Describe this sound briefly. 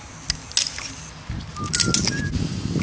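Sharp clicks as small flakes snap off the edge of a flint piece pressed with a copper-tipped pressure flaker: about eight clicks spread through, several in quick pairs. Birds chirp in the background.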